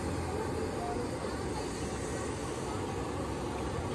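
Steady roar and sizzle of a gas-fired wok of oil with ladu pitha batter balls frying in it, under a background of street noise.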